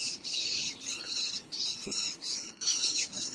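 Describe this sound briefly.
Red-backed shrike fledgling begging.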